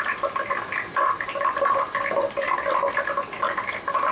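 Thin potato slices deep-frying in rapeseed oil at about 180 °C in a steel pot, the oil bubbling and sizzling steadily around them as the slices cook to chips.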